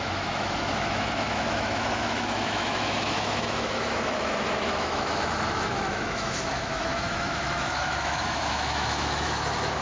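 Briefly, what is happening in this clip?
Vintage diesel trucks driving past one after another, their engines running under load.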